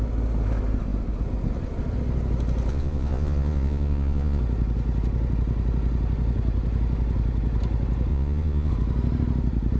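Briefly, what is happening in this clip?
Yamaha Ténéré 700's parallel-twin engine running as the bike rolls slowly.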